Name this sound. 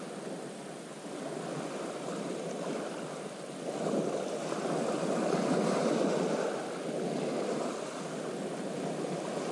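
waves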